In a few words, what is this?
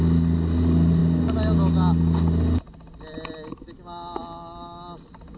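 boat engine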